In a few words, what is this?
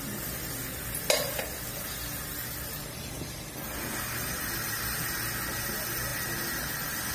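motorcycle wheel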